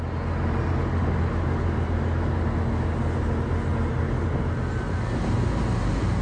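Ferry engine running with a steady low drone, under a constant rush of churning wake water and wind.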